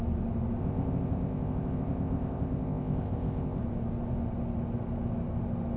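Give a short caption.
Solaris Urbino 12 III city bus (Euro 6) running under way, its engine holding a steady note that rises and falls gently in pitch over a low rumble.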